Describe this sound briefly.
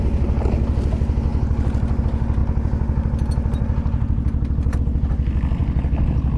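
Fishing boat's engine running steadily with a fast, even chugging.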